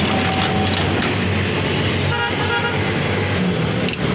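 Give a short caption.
Busy road traffic running steadily close by, engines passing.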